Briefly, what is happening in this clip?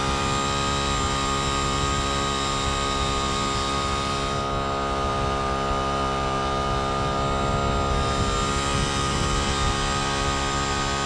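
Small petrol engine of a powered rope ascender running steadily under load, hauling a climber up the rope, at a constant pitch with a steady high whine over it.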